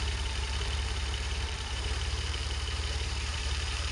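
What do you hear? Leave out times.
DeLorean DMC-12's PRV V6, converted to a carburettor, idling steadily just after being started by jumping the starter solenoid's trigger wire in the engine bay.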